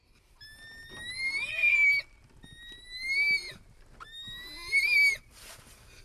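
An animal giving three long, high-pitched calls in a row, each rising slightly in pitch before breaking off.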